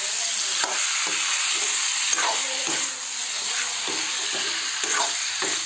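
Raw pork pieces and potato chunks sizzling in hot oil in a kadai, with a metal spatula scraping the pan and turning them in repeated, irregular strokes.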